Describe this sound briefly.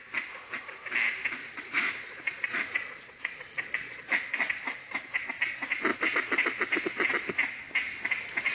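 Mallard duck call blown in a series of loud, evenly spaced quacks.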